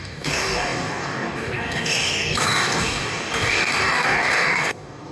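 Badminton doubles rally on a wooden indoor court: rackets hitting the shuttlecock and players' shoes squeaking and thudding on the floor. It is loudest from about half a second in and stops abruptly near the end.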